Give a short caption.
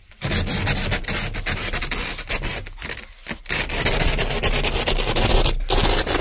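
Hook-and-loop (Velcro) strips being peeled apart, one after another.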